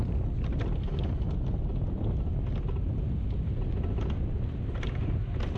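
Bicycle tyres rolling over stone paving, with wind on the microphone: a steady low rumble, with light clicks now and then.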